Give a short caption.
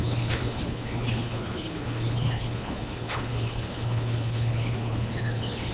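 Forest ambience.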